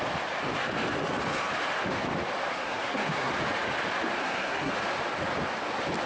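Covered hopper cars of a Canadian Pacific freight train rolling past: a steady rumble with irregular wheel clatter, and wind on the microphone.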